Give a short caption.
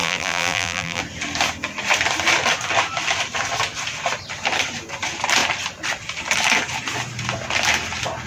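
Black plastic polybag being opened and handled, giving many quick, irregular crinkles.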